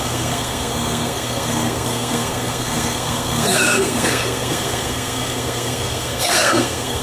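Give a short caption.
Pen-style tattoo machine running steadily with a low hum as its needle shades practice skin.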